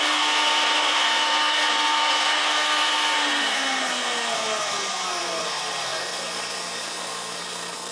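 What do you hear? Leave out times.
Horizontal spindle of a shop-built CNC router running at speed with a steady whine.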